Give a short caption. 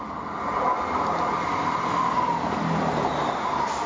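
Class 158 diesel multiple units running along the line, one after the other.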